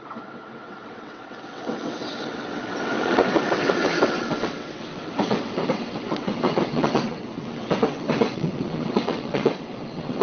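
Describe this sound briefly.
Freight train hauled by a JR Freight EF66 electric locomotive passing close by.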